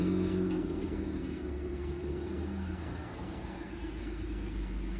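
Mitsubishi Eclipse GT's 3.0-litre 6G72 V6 starting up, heard at the exhaust tip. It catches suddenly, flares briefly with rising pitch, then settles within about a second into a steady idle.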